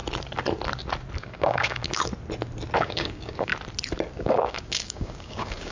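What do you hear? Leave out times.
Close-miked biting and chewing of soboro (streusel-topped) bread with a crispy crust: many sharp, irregular crunches, with a few louder ones scattered through.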